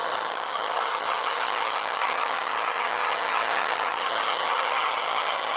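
Volvo EC290BLC tracked excavator's diesel engine running steadily as the machine lifts and swings a full bucket of soil over to a truck, with a steady hum in it.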